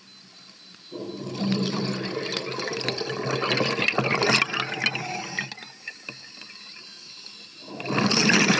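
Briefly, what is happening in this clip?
A diver breathing underwater on scuba, heard from the diver's camera.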